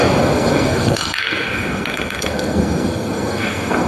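Pool break shot: two sharp cracks about a fifth of a second apart as the cue tip strikes the cue ball and the cue ball smashes into the racked balls. A few lighter clicks follow as the scattering balls knock together.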